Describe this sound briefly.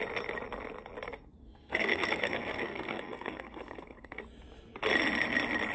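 Clear-ice diamond worked against the rim of a double-walled glass tumbler: ice on glass sounding out in a few short strokes.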